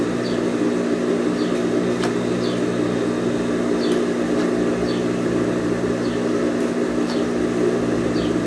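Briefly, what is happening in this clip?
A steady low mechanical hum.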